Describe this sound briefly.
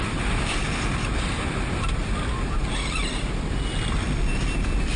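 Wind buffeting the microphone with water lapping and splashing against a plastic fishing kayak's hull on choppy water.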